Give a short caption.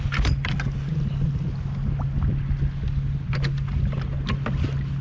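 Ambience aboard a kayak on open water: a steady low rumble with scattered light knocks and clicks.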